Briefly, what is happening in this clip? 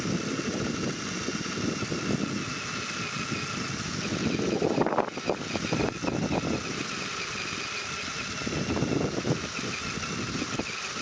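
Electric motor and gear whine of an HPI radio-controlled crawler driving over grass: a steady high whine that wavers slightly in pitch.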